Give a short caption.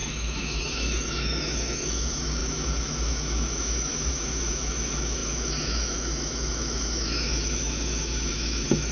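Brazing torch flame hissing steadily as copper refrigerant tubing is brazed.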